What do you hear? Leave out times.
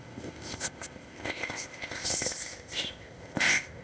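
Small clicks and clinks of hand tools being handled on a repair bench.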